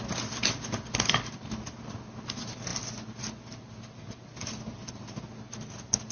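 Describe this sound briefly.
A cat chewing freeze-dried cat food.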